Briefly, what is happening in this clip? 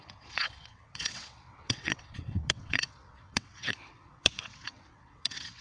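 Small steel hand pick chopping and scraping into dry, grassy soil, digging out a metal detector target.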